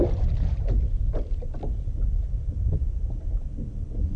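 Wind buffeting the camera microphone as a steady low rumble, with a few short knocks and rustles in the first couple of seconds and another about three seconds in.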